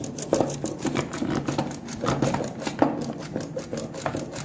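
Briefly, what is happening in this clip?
A yogurt-and-spice marinade being whisked fast in a plastic bowl.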